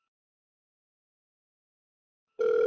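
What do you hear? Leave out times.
Telephone ringback tone on an iPhone's speakerphone.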